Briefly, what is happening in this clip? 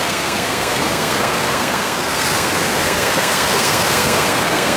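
Small ocean waves breaking and washing up a sandy beach.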